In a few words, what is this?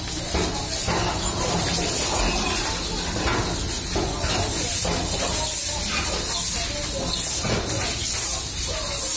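broom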